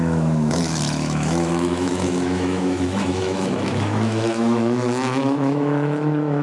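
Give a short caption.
Peugeot 106 Maxi Kit Car's four-cylinder rally engine revving hard, its pitch climbing and dropping again and again as it is driven through tight turns.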